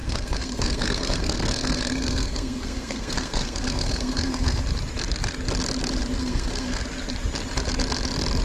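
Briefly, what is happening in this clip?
Ibis Ripmo mountain bike riding down a dirt trail: tyres rolling over rough ground and the bike rattling, with heavy wind on the microphone and a steady buzzing tone underneath.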